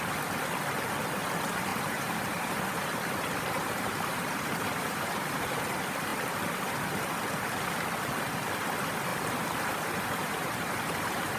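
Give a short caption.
The Tanew river rushing over a low stepped stone ledge in small rapids: a steady, unbroken wash of running water.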